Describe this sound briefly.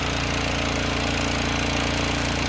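Lucas Mill swing-blade sawmill running, its engine-driven circular blade sawing through a Douglas fir log to make timbers.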